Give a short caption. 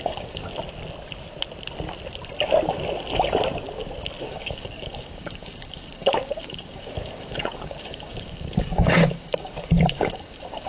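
Water sloshing and gurgling around a camera held at the surface and just below it, with irregular splashes and knocks.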